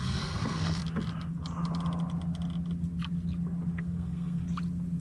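Electric trolling motor running with a steady low hum that starts at the beginning, with a burst of hiss in the first second and scattered light clicks over it.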